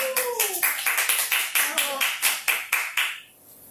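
Hand clapping in quick, even claps, about six a second, applauding the end of a poem reading, with a voice calling out over it twice. The clapping stops about three and a half seconds in.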